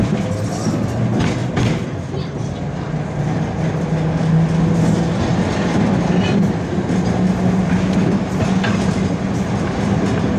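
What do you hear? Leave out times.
71-605 (KTM-5) tram in motion, its traction motors humming over a steady running rumble, with the wheels knocking and clacking over rail joints now and then.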